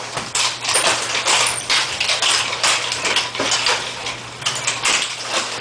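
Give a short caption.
Freshly cleaned and re-lubricated ball-bearing swivel nunchaku being spun in freestyle: the metal chain rattles and jingles without a break, with sharper knocks here and there.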